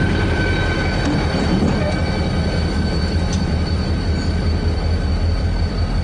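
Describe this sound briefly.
Diesel freight locomotive rolling slowly by on a branch line, its engine a steady low rumble.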